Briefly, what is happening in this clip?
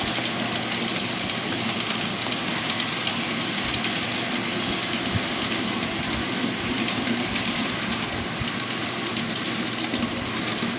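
Kato N-scale F7 A-B model diesel locomotives and freight cars running on model track, a steady hiss and whir of motors and wheels.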